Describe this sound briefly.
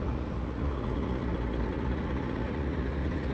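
Fire engine's diesel engine idling steadily.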